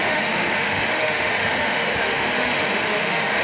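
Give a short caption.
Steady rushing background noise with no clear strokes or rhythm.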